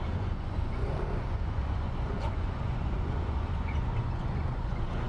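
Yamaha NMAX 155 scooter's single-cylinder engine running steadily at riding speed, under a loud low rumble of wind and road noise.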